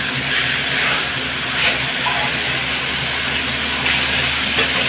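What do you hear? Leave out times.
Slices of pork belly sizzling steadily as they sear in a hot wok.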